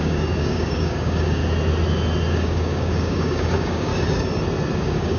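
A steady low mechanical hum with a hiss of moving air, from running shop machinery.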